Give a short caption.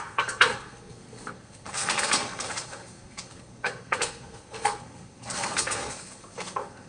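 Plastic caster wheels being pushed into the sockets of a plastic planter base, with irregular clicks, knocks and handling noise as the base is moved about on a tile floor.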